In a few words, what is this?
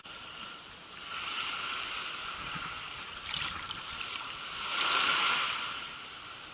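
water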